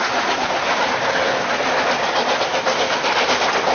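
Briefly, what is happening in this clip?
Nord 4-6-0 and Hunslet 0-6-0ST saddle-tank steam locomotives double-heading a train, their working steam and running noise growing steadily louder as they approach.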